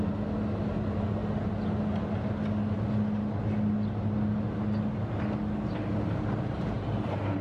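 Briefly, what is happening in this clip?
Diesel engine of a long-reach demolition excavator running steadily under load as its grapple works.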